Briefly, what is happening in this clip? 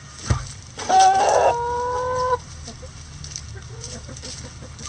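Backyard chickens calling: roosters crowing several times amid hens clucking.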